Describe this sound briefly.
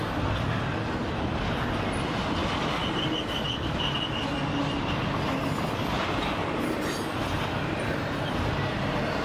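Double-stack intermodal container train rolling past: a steady rumble and clatter of steel wheels on rail.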